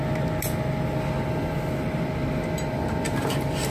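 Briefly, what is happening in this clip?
Cooling fans in an opened MX LP801 power amplifier running with a steady hum and a steady whine, while multimeter test leads are handled, giving scattered clicks and knocks.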